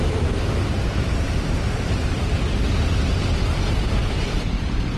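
Steady low rumble and hiss of ferry-port ambience, with wind buffeting the microphone.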